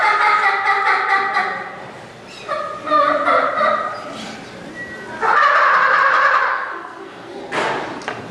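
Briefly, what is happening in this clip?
A turkey call worked in a calling contest, imitating a wild turkey: about eight bursts of rapid, repeated notes with short pauses between them.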